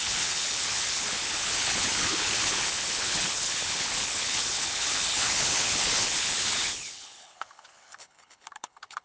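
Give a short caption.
Angle grinder cutting through protruding steel threaded rods, a loud steady hissing whine.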